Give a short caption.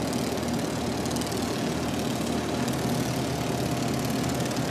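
Small 3D-printed flapping-wing ornithopter in flight.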